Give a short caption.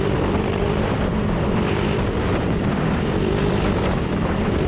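Honda Click 150 scooter's single-cylinder engine running steadily under throttle as the bike picks up from about 60 to 100 km/h, with wind rushing over the microphone.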